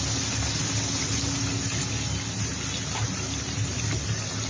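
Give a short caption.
Fish curry gravy bubbling steadily in a kadhai, its water just added to the masala.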